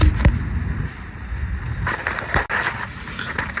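A few light clicks and knocks, a cluster near the start and a couple more about two seconds in, over low steady background noise.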